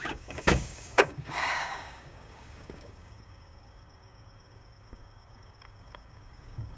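Two sharp clicks about a second apart, then a brief rush of noise, after which crickets chirp steadily and faintly over a low hum.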